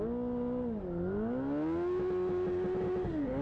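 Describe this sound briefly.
Suzuki Hayabusa's inline-four engine running at low revs in traffic.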